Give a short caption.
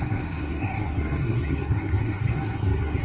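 Iveco truck's diesel engine running steadily at idle after starting, a low, even rumble from its upright exhaust stack.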